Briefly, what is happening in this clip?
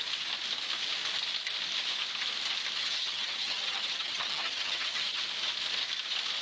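Heavy rain pouring down steadily, a dense even hiss of drops with no break or thunder.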